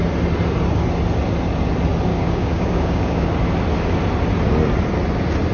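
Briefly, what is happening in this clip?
An SUV driving slowly over a rough gravel lot, heard through its open side window: a steady engine hum and tyre rumble.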